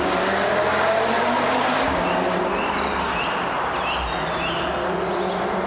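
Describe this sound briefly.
Audi RS Q3 Sportback's turbocharged five-cylinder engine running under way.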